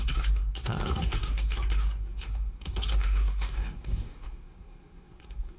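Typing on a computer keyboard: a run of quick, fairly faint key clicks that thins out and stops about four seconds in.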